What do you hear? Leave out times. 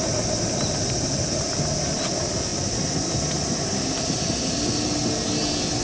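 Portable camping gas stove burner running with a steady hiss under a frying pan.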